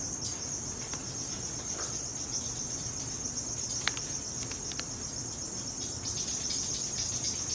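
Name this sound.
crickets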